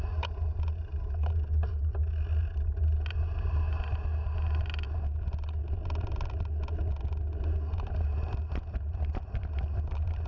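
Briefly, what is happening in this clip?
Wind rumbling steadily on a handlebar-mounted action camera's microphone as a mountain bike rolls down a dirt trail, with frequent rattles and knocks from the bike over bumps.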